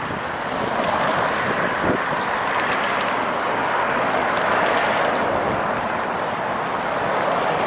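Steady rushing noise of light-rail trains rolling on track, with a few faint clicks.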